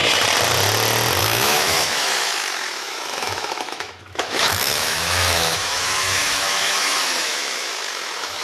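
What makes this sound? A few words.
electric drill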